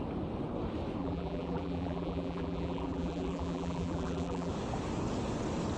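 Ocean surf washing up the beach, a steady rush of water with wind buffeting the microphone; the hiss grows brighter about halfway through.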